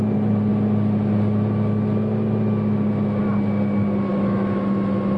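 Motorboat engine running steadily at towing speed, a constant even drone, over the rushing water of the wake.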